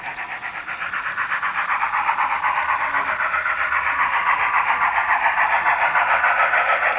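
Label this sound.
model train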